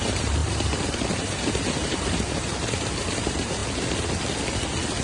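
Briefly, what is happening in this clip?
Heavy rain and fast-flowing floodwater making a steady rushing noise over a street, with a low rumble underneath.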